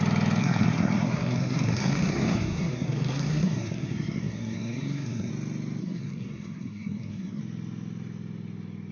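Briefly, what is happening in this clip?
Husqvarna riding mower's 18 hp Kawasaki V-twin engine running as the mower is driven around.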